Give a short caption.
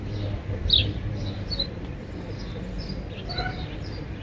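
Birds chirping outdoors.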